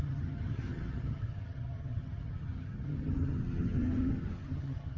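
A petrol Land Rover Defender (2-litre) and a 3.2-litre diesel Mitsubishi Shogun revving under load as they pull against each other on a tow strap, their wheels spinning on wet grass without enough traction, so neither moves. A steady engine drone, with one rev rising and falling about three to four seconds in.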